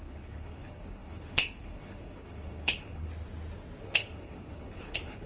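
Dog nail clipper snipping through a puppy's toenails: four sharp clips a little over a second apart, the last one fainter.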